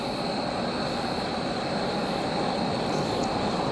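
Steady roar of distant engine noise, growing slightly louder, with a faint high steady tone running under it.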